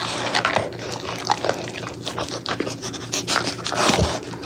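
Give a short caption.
A Rottweiler chewing and crunching food eaten from a hand, in irregular bites, over a steady low hum.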